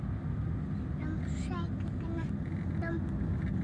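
Steady low road and engine noise inside a moving car's cabin, with a faint voice sounding a few short times from about a second in.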